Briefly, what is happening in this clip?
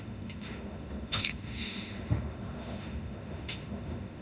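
Scissors and cloth being handled on a tabletop: a few faint clicks.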